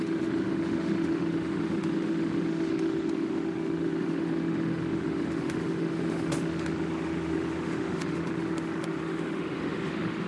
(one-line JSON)
{"title": "Lungotevere di Pietra Papa, 61", "date": "2011-03-07 10:14:00", "description": "river and traffic", "latitude": "41.86", "longitude": "12.47", "altitude": "12", "timezone": "Europe/Rome"}